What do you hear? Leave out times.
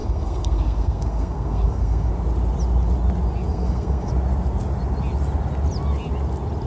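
Horse grazing close up, tearing and chewing grass, over a steady low rumble. Small birds chirp faintly in the background.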